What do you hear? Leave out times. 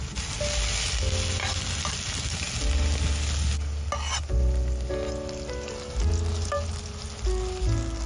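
Chopped onion and red pepper sizzling in a stainless-steel frying pan over a wood fire.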